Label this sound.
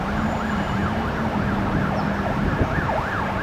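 siren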